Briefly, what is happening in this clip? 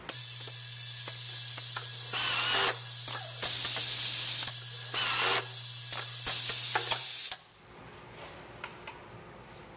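Automatic tilt-pin inserting and screw-feeding screwdriver machine running two cycles.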